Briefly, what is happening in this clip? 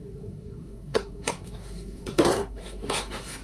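Handling noise from a small package being opened by hand: scattered sharp clicks and taps.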